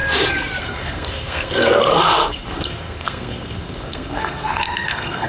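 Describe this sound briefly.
Animal calls.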